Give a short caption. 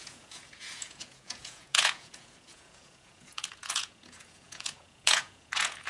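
Small plastic miniature toys clicking and clattering against one another and the plastic box as they are shifted around inside a clear plastic storage box, in scattered runs of sharp clicks with quiet gaps between.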